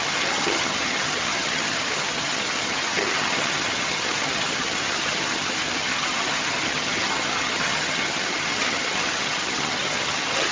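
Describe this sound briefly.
Steady rush of running pool water, with a few faint knocks.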